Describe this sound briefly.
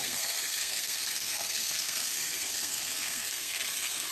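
Small waterfall: thin streams of water falling over a rock ledge and splashing onto the rocks below, a steady hiss.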